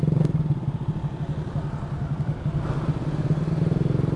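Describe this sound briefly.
Motorcycle engine through a loud open aftermarket SC Project exhaust (knalpot brong), running at low revs while riding. It eases off a little.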